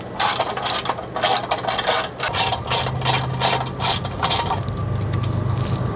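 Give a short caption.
Hand ratchet clicking in quick bursts as it backs out the bolts holding a shield.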